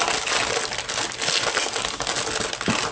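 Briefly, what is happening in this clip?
Clear plastic packaging sleeve crinkling and rustling continuously as a sheet of patterned scrapbook paper inside it is handled and pulled free.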